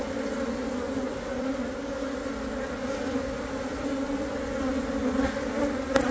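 A clustered swarm of Korean native honeybees (Asian honeybee, Apis cerana) humming, a steady low buzz from thousands of bees; a single brief click about five and a half seconds in.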